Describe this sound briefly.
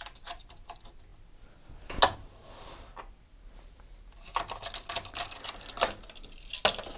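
Plastic clicks and knocks from a cordless chainsaw's plastic side cover being handled and fitted against its housing.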